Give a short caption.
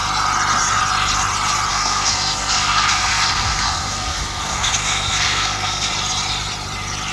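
Andrew Barclay industrial steam locomotive chuffing as it works away up the line with a brake van.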